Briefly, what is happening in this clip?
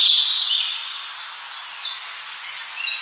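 Birds chirping, thin and fairly faint, in two spells.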